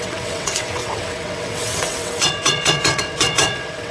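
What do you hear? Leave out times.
Fish curry simmering and sizzling in an aluminium kadai while a metal spatula stirs it, giving scattered scrapes and clicks.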